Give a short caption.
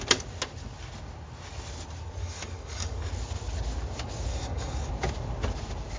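Hands working inside an HP LaserJet printer's open paper-feed area around the pickup roller: scattered light plastic clicks and soft rubbing and rustling.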